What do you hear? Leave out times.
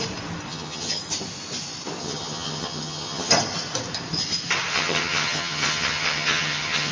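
Automatic CNC lathe with a feeder running.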